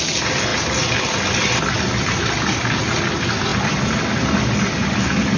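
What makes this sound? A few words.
bathtub tap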